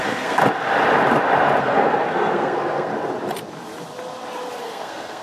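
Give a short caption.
Steady road and tyre noise inside the cabin of a Tesla electric car while it drives, with no engine sound.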